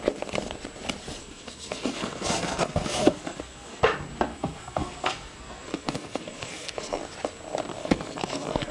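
Cardboard phone packaging handled by hand: irregular rustling, scraping and small knocks as the box is opened and the inner box slid out.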